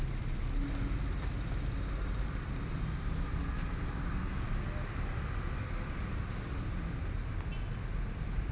Tamsui Line, Taipei - Walking beneath the track
Walking beneath the track, from Minzu W. Rd. to Yuanshan Station, Binaural recordings, Zoom H4n+ Soundman OKM II